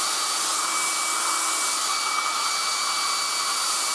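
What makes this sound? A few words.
hairdryer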